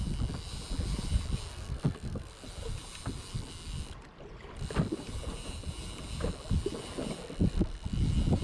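Wind rumbling on the microphone and water moving around a small fishing boat at sea, with irregular knocks. It grows louder about two thirds of the way through.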